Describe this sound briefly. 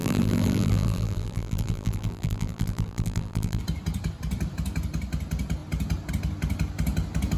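A 2003 Harley-Davidson Fat Boy's Twin Cam 88B V-twin idling through an aftermarket Motor Stage muffler, on a Mikuni HSR carburettor.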